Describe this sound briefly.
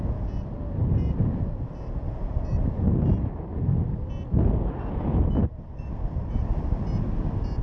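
Airflow buffeting the microphone of a paraglider pilot's camera in flight.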